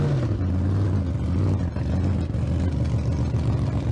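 A car engine runs loudly and steadily, with a quick blip of the throttle, a brief rise and fall in pitch, about half a second to half a second in.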